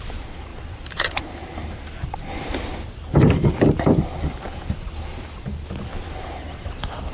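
Fishing rods and gear being handled in a fishing boat: a sharp click about a second in, then a cluster of knocks and thumps against the boat around the middle, and a few light ticks near the end.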